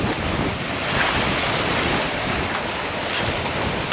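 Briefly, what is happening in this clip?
Wind buffeting the microphone over the rush of waves and water streaming along the hull of a sailing yacht under way in a fresh breeze.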